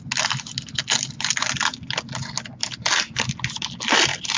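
Crinkling and tearing of a football trading card pack's wrapper as it is opened by hand: a quick, irregular run of crackles and rustles, with a longer crinkle about four seconds in.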